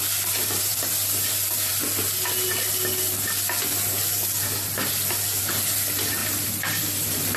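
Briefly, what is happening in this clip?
Sambar onions (small shallots) sizzling in hot oil in a clay pot as they are stirred with a steel ladle, with frequent short clicks and scrapes of the ladle against the pot. The onions are being softened for a sambar.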